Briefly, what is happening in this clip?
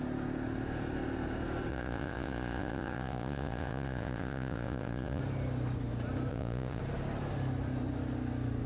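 ATV engine running at speed on a dirt trail.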